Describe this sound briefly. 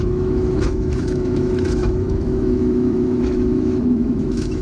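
Kubota U-35-4 mini excavator's diesel engine running steadily at working speed, with occasional sharp knocks and cracks.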